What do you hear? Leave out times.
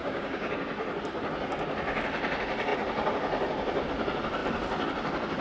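National Railways of Zimbabwe 14A class Beyer Garratt steam locomotive working hard at the head of a mixed freight. Its exhaust beats grow steadily louder as it approaches.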